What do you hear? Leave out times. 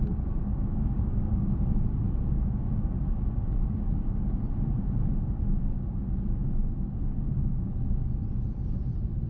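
Car driving on a city street.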